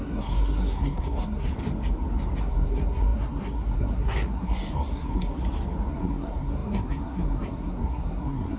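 Pen tip scratching on paper in short, irregular strokes as Chinese characters are written by hand, over a low steady hum.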